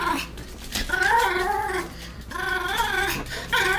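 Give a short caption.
Pomeranian whining and grumbling in a string of short calls, each rising and falling in pitch.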